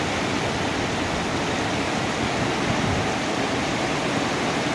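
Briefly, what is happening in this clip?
Heavy tropical downpour, a steady hiss of rain pelting leaves, plant pots and a water-covered paved yard.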